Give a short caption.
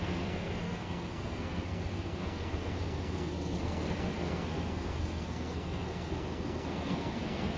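Amtrak passenger coaches rolling past close by: a steady rumble of wheels on rail with a low hum underneath.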